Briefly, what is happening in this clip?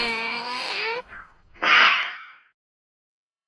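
A child's voice crying and wailing in long drawn-out sobs that waver in pitch, with a few sharp cracks of a belt whipping between them as he is spanked.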